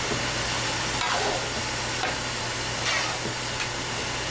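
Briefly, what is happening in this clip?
Tteokbokki sizzling on a hot iron griddle with a steady hiss over a low hum.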